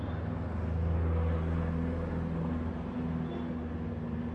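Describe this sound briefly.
Street traffic.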